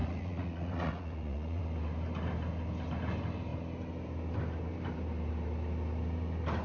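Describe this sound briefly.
Hitachi EX200 hydraulic excavator's diesel engine running at a steady pitch while the machine works, with scattered short knocks and clanks.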